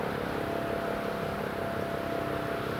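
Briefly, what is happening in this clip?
Federal Signal Thunderbeam rotating warning siren sounding a steady alert tone during a test, with a regular pulsing as its rotor turns.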